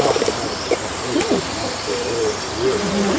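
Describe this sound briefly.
Animal calls.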